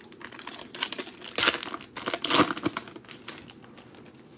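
Foil wrapper of a trading-card pack crinkling and tearing as it is pulled open by hand: a run of crackles over about three seconds, loudest in the middle, then it goes quiet.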